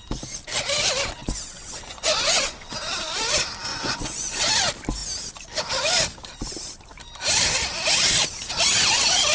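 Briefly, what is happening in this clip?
Radio-controlled rock crawler's electric motor and gearbox whining in short stop-start bursts as it climbs over rocks through a shallow stream, with water splashing under the tyres.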